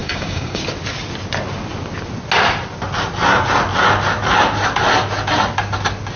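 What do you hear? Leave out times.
Marker pen scratching along a straight edge on a metal roof panel, in bouts of short rubbing strokes with small ticks between, as a line is drawn across the panel.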